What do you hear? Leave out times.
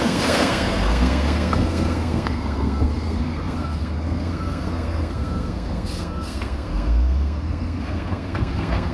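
Heavy diesel machinery (dump trucks and a wheel loader) running steadily with a low engine hum.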